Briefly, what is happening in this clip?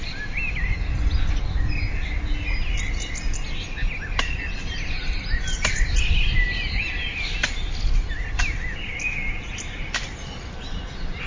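Several birds chirping and calling at once in many short, quick notes.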